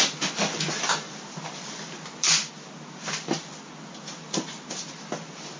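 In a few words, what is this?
stool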